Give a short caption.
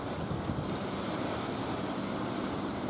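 Surf breaking and wind on the microphone.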